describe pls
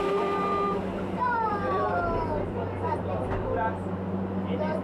Soundscapes > Urban
Subway CDMX People Talking Doors
I took a trip on the Subway at Mexico City, there's a nearby kid talking and a few people in the background. You can hear the train going from one stop to another, and the door alarm.
subway, Child, People